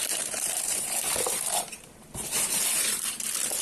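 Clear plastic packaging bags crinkling as wrapped items are handled, irregular crackling with a few sharp clicks and a short lull about halfway through.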